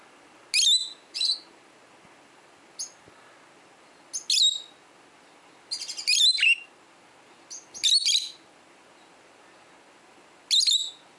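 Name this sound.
parrot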